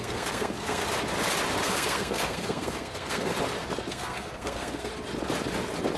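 Wind rushing over the microphone and the rumble of an open-backed truck driving on a rough dirt road, heard from the open back, with irregular clatters and jolts from the bumpy track.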